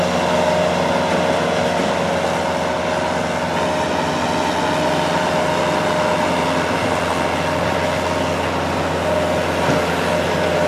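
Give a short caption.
SM2 railway snow-removal train running with a steady machine hum.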